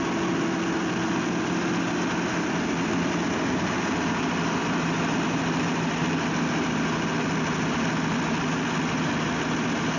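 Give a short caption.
Cummins 12-valve turbo diesel straight-six of a Yard Master YM4000H yard tug idling steadily.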